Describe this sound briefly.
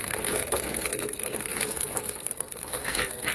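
Homemade tracked loader running on two electric motors, its metal track slats rattling and clanking steadily over dirt as it drives. The motors are on 12 volts rather than the 24 volts the machine is built for.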